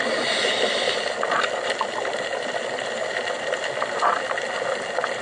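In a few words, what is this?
scuba regulator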